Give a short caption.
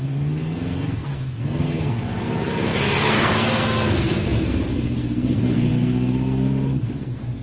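Motor vehicles passing by, engine and tyre noise swelling and fading with a falling pitch.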